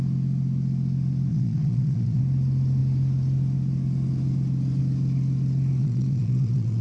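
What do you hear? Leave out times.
Porsche Boxster Spec Racer's 2.5-litre flat-six engine running steadily at idle. The pitch holds level throughout.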